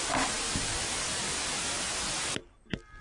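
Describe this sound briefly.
Television static hiss, steady.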